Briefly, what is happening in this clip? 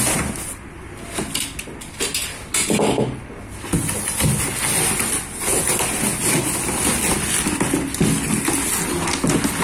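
Cardboard shipping box being opened by hand: the packing tape slit and the flaps pulled open, the cardboard rustling, scraping and creasing, with irregular clicks and knocks.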